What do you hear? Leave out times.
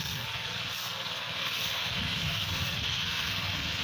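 Petrol-engined walk-behind fodder reaper running while it cuts grass, a steady engine note under a hissing noise.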